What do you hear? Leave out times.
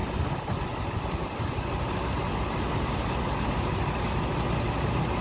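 Dredger pump engine running steadily under the constant hiss of a high-pressure water jet washing sand into slurry.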